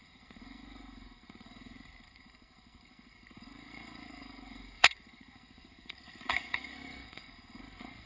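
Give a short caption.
Motorcycle engine being ridden, its revs rising and falling as the throttle opens and closes, with several sharp knocks and clatters along the way.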